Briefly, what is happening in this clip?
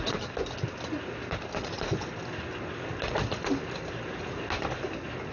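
Boxing gloves punching a hanging heavy bag in irregular quick combinations of sharp slaps, with the bag's chain clinking.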